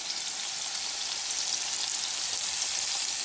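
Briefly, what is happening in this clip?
Herb-crusted lamb roast searing in hot oil in a pot over a high burner, browning the outside: steady sizzling with small crackles.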